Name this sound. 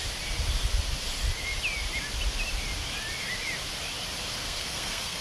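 wind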